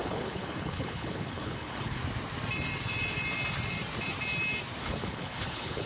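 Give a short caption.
Wind buffeting the microphone of a phone carried on a moving vehicle, over road traffic and engine noise.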